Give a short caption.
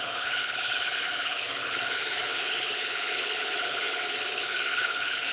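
Handheld electric polisher with a round carpet-scrubbing pad running steadily while scrubbing stair carpet: a continuous motor whine with a high note, its pitch wavering slightly at times.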